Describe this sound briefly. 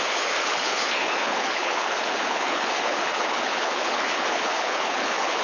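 Steady rushing of a flowing river.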